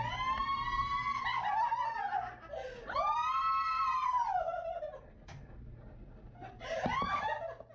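A woman shrieking and laughing: two long, high-pitched squeals of about two seconds each, then a shorter one about six and a half seconds in.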